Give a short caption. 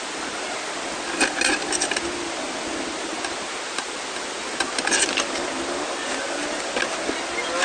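Scattered light clicks and taps from a steel ruler being shifted and set down on a sheet of white board while a pencil marks along it, over a quiet room.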